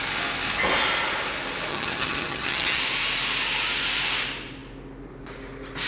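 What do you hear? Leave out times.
A power tool running steadily for most of the stretch.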